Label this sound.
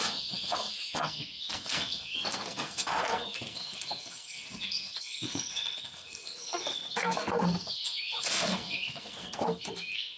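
birds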